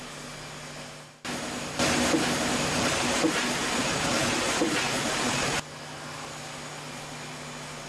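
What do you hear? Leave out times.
A steady low hum, with a few faint clicks and knocks and low, hushed voices.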